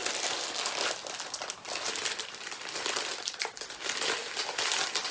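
Dark plastic shipping bag crinkling and crackling as it is gripped, pulled and twisted open by hand, a dense run of small crackles that eases off near the end.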